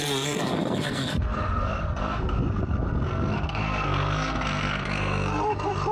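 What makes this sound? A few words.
scooter engine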